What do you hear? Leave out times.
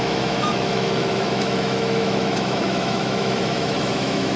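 Case skid steer's diesel engine running steadily under load, heard from the operator's seat.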